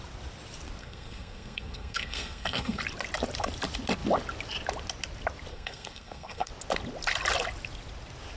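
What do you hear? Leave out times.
Fish feeding at a pond's surface.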